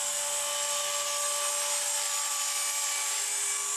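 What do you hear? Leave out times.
EXI 450 SE electric RC helicopter hovering: a steady high-pitched whine from its motor and drivetrain, mixed with rotor hum, the pitch shifting a little at times.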